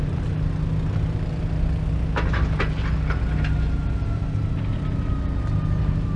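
Steady low engine hum, with a few sharp clicks about two seconds in and a faint whine from about three seconds in that slowly falls in pitch.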